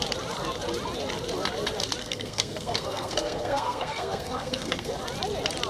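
Large bonfire burning, with frequent sharp crackles and pops, over the background chatter of people talking.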